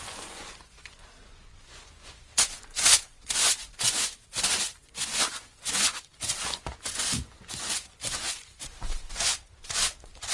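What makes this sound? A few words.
woodworking tool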